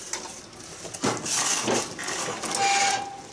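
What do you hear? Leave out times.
Vinyl tape being pulled off the roll and wound around air-conditioner copper pipes: scattered crackles and clicks.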